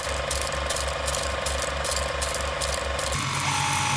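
Old film projector running, a steady mechanical clatter of rapid clicks with a regular pulsing beneath. A steady tone sits under the clatter and steps up in pitch about three and a half seconds in.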